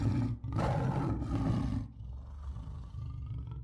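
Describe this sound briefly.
A big cat roaring.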